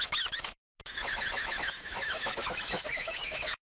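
Loud, harshly distorted and noisy effects-processed audio, with a garbled sound filling all pitches. It breaks off in two brief silent gaps, just before a second in and near the end.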